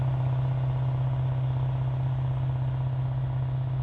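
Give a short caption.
Big articulated farm tractor's diesel engine running at a steady pitch.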